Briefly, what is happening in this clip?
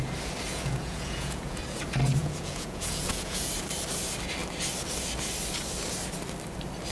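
Rubbing and scraping of cleaning on the outside of a shotgun barrel.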